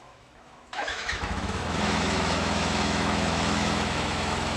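Yamaha NMAX scooter's single-cylinder engine started about a second in, then running at a steady idle. Its idle speed is too high, the error 37 fault, and the on-screen caption says the sound alone gives it away.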